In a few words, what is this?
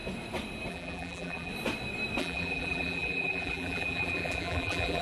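train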